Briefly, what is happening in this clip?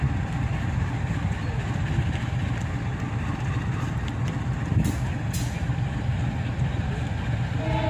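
Steady low rumble of outdoor background noise beside the railway tracks, with no train passing.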